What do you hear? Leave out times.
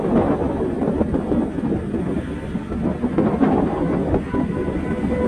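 Riding a motorcycle: wind buffeting the microphone over the rumble of the engine and tyres on the road.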